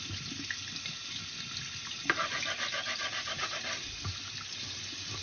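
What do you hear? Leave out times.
Tap water running into a sink while one whetstone is scraped quickly back and forth against the edge of another wet stone, grinding off chips to bevel the edge.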